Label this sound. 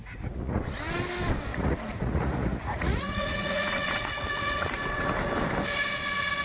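model airplane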